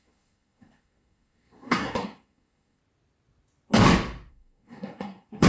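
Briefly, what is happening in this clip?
Tailgate of a Volkswagen Golf Mk3 hatchback being handled. A short rattle comes first.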